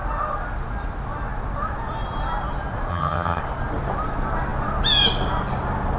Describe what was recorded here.
geese, mallards, blue jays and other birds compete with nearby road traffic noise